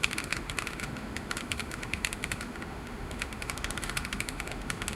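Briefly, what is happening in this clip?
Typing on a Corne split keyboard with factory-lubed 62 g Banana Split linear switches and PBT OEM keycaps in an open case: a steady run of quick key clacks.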